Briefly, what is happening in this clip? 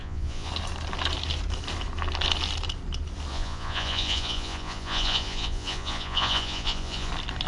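Raw peanuts, damp with salted water, being stirred by hand in a bowl: a continuous clatter of many small nuts knocking and rubbing against each other, over a steady low hum.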